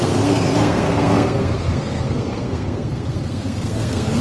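Several 360 sprint cars' V8 engines running at low revs under a caution, their notes overlapping in a steady mix.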